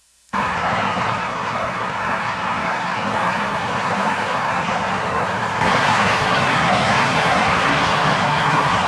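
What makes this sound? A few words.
traffic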